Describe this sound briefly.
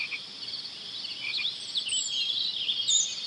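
Night-time frog chorus: many short calls repeating over a steady high-pitched trill, with a few higher falling calls now and then.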